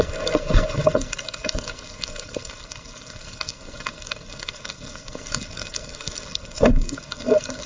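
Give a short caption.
Underwater sound at a reef, recorded with the camera submerged: a steady fine crackle throughout, with bubbling and gurgling water in several bursts.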